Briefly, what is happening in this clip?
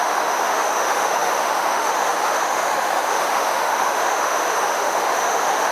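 Steady rush of airflow over a wingtip-mounted camera on a Zenith CH 650 light aircraft in flight, with a thin steady high whine.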